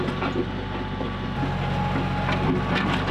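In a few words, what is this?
tractor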